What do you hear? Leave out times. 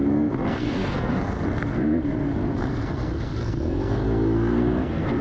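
Dirt bike engine ridden hard on a motocross track, its pitch rising and falling again and again with throttle and gear changes.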